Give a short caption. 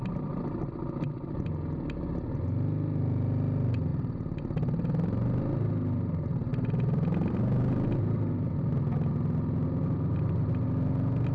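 BMW G310GS single-cylinder engine running under way on the move.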